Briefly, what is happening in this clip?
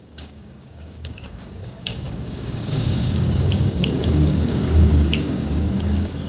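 Close-miked eating sounds.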